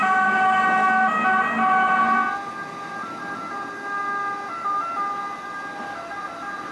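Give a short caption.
Sirens of Italian fire engines (Iveco Stralis) sounding as the trucks come down the road.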